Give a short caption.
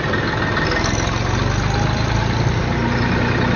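Tractor diesel engine running as the tractor drives along.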